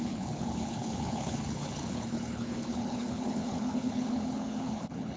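Racing kart engines running on track at speed, holding a fairly steady note.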